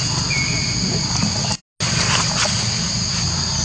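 Steady high-pitched drone of insects in the surrounding forest, unbroken at two pitches, with a short high whistle-like call about half a second in. The sound cuts out completely for a moment just before two seconds in.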